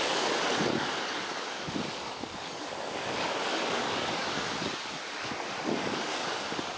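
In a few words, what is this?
ocean surf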